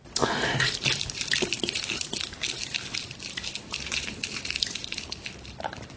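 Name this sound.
plastic packet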